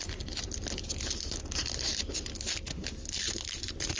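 Foil trading-card pack wrapper being torn open and crinkled in the hands: a quick run of sharp crackles that grows denser and louder about three seconds in.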